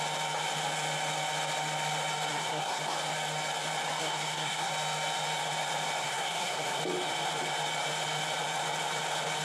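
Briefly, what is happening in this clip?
Electric tomato strainer's motor running steadily with a constant hum and whine while it presses tomatoes through its screen.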